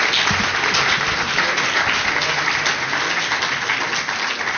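Audience applauding, a steady patter of many hands clapping that eases slightly toward the end.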